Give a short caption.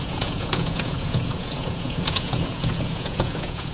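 Hail storm: a steady hiss of falling hail and rain, with frequent sharp, irregular clicks of hailstones striking.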